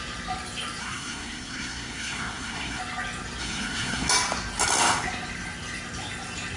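Two metal clinks about half a second apart, the second louder and ringing briefly: a cut-off tin can lid being set down on a counter.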